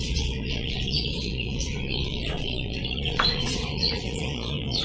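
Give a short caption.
Small songbirds chirping and twittering, many short overlapping calls.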